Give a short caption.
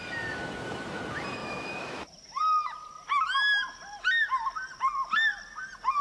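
Wild birds calling. First there are thin whistled seabird calls over a steady rushing hiss.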